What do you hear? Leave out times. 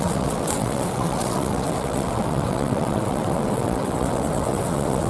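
Meadow insects chirring in a high, steady, fine-textured buzz over an even low rush of outdoor noise, with a couple of faint ticks.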